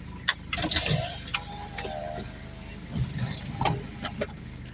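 An engine idling steadily, with scattered sharp clicks and knocks over it and a brief wavering squeal about half a second in.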